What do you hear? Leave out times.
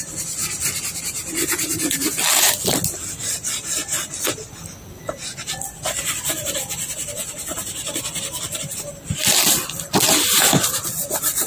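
Dark brown oil pastel rubbed back and forth on drawing paper in steady, scratchy shading strokes. A few sharper knocks stand out along the way.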